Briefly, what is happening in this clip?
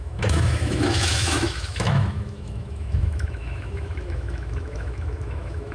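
Wall-hung urinal flushing.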